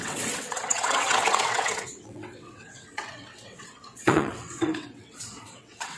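Water poured from a glass into a bowl of yogurt and gram-flour batter, a steady splashing pour for about two seconds. Then a few sharp knocks as the wire whisk strikes the bowl, the loudest about four seconds in.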